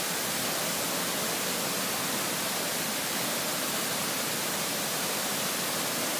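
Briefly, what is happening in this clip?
Large waterfall: falling water rushing in a steady, even hiss, unchanging throughout.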